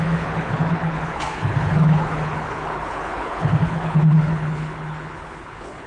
under a bridge in Kiel
unusual harmonic knocking sound as cars pass the road above. thanks to Ramona for showing me this space.